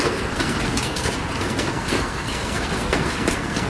Seraing, Belgique - Rain and crows
In the abandoned coke plant, waiting in the tar and benzol section, while rain is falling. A lot of crows are calling and shouting. These birds love abandoned factories as it's very quiet, there's nobody.